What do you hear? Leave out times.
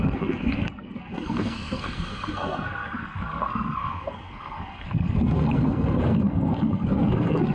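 Scuba diver breathing underwater through a regulator: a hiss on each inhale and a loud gurgling rush of exhaust bubbles on each exhale, about five breaths in turn.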